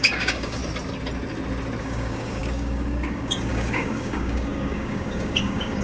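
Excavator's diesel engine running steadily, with a few light metal clinks over it.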